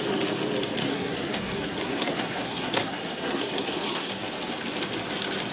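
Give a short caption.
Model trains running on a layout: a steady whirr of locomotive motors and wheels rolling over the track.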